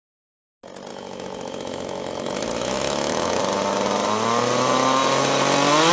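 Chainsaw engine fading in from silence about half a second in, growing steadily louder, its pitch climbing as it revs up.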